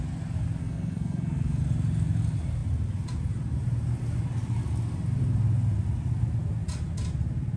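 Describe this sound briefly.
Steady low rumble of background noise, rising and falling slightly in strength.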